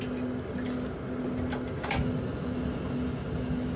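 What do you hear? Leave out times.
Camper-kitchen cooking sounds. A stir-fry sizzles in a frying pan.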